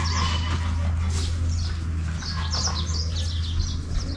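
Small birds chirping busily, many short quick high calls overlapping, over a steady low hum.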